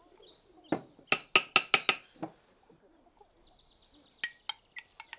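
A metal spoon clinking and scraping against the inside of a small glass jar: a quick run of about six sharp clinks a second or so in, then a few lighter ones near the end. Birds chirp faintly in the background.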